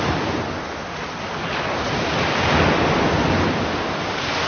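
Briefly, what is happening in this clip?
Ocean surf: waves breaking and washing up a beach.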